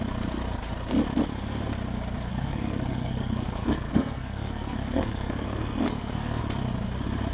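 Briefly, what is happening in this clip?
Dirt bike engine running hard along a rough trail, its pitch rising and falling as the throttle changes, with scattered sharp knocks as the bike hits the ground.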